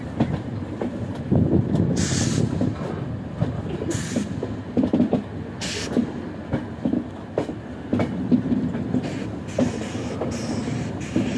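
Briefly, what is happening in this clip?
Passenger train's coach wheels running on the rails, heard from an open coach doorway: a steady rumble with clickety-clack over the rail joints.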